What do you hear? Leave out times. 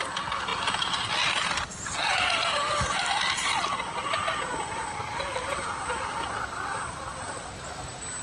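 Vaterra Ascender RC scale rock crawler on SCX10 axles climbing rock: its electric motor and geartrain whine, rising and falling in pitch with the throttle, over clatter from the tyres and chassis on the stone.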